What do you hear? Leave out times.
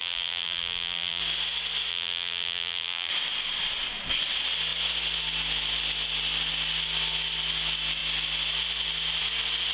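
Corded reciprocating saw with a diamond-grit blade cutting through the mortar joints of a glass block window.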